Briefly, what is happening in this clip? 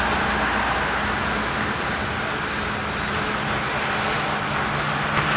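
Crickets trilling, a thin high chirring that comes and goes in stretches, over a steady hiss.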